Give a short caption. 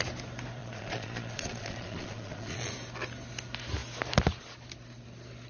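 Clear plastic bag crinkling and rustling as it is handled inside a cardboard box.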